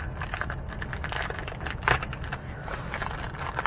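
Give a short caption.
Plastic packaging crinkling and rustling as a small packet is opened and its contents pulled out.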